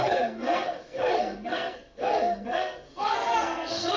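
A woman's voice through a microphone, praying aloud with fervour in a run of short, loud bursts of rapid syllables that the speech recogniser could not make into words. There are brief pauses about every second.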